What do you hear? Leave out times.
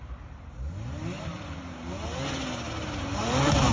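First-generation Mazda RX-7's rotary engine pulling along the road, its revs rising and dropping several times.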